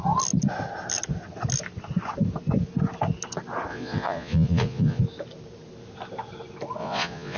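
Fishing gear being handled on a boat: a reel being cranked, with irregular clicks and low knocks, over a faint steady hum.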